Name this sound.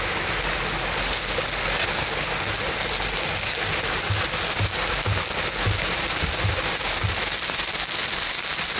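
sizzling food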